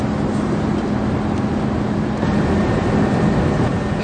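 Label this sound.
aircraft cabin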